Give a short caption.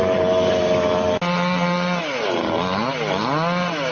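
A chainsaw revving up and down over and over as it cuts fallen trees.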